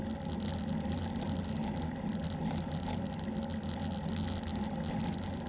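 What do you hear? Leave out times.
Wind buffeting a bicycle-borne action camera's microphone as it rolls downhill at speed: a steady, loud, unpitched rumble, with an occasional faint click.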